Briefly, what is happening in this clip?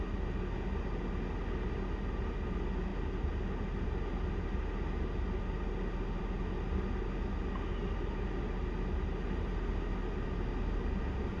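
Steady engine drone and tyre rumble of vehicles rolling slowly in a heavy-haul truck convoy, unchanging throughout.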